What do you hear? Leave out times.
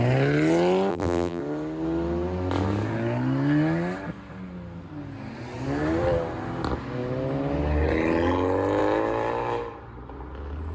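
Several turbocharged hot hatchbacks accelerating hard, one after another, starting with a Seat Leon Cupra's 2.0 four-cylinder pulling away. The engine note rises again and again through the gears, falls back at each shift, and is broken by a few sharp cracks from the exhaust.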